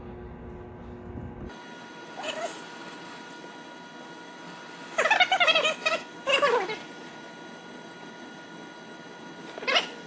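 Sped-up speech: a man's voice fast-forwarded into high, squeaky chatter that comes in three short bursts, the longest about a second, over a faint steady hum.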